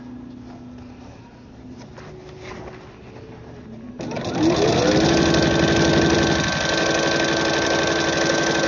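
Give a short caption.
Electric household sewing machine stitching a seam.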